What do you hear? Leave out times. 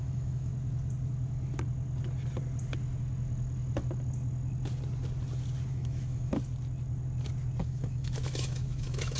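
Pickup truck engine running steadily, with scattered clanks, rattles and scrapes of scrap items being moved and loaded.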